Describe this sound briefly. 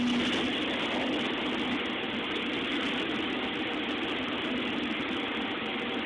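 GE90 turbofan on a Boeing 777 starting up.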